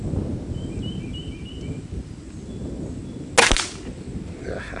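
A single shot from a Gamo Swarm Maxxim .22 break-barrel air rifle with an IGT gas ram, about three and a half seconds in: a sharp crack followed a split second later by a second, smaller crack. Faint bird chirps are heard earlier.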